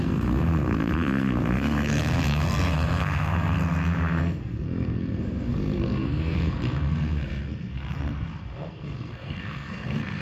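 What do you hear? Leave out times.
Several motocross bikes riding the track, their engines revving up and down through the gears as they take the turns.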